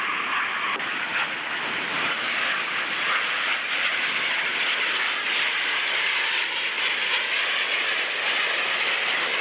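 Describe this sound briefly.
Jet engines of a formation of Aermacchi MB-339 jet trainers running, loud with a steady high whine.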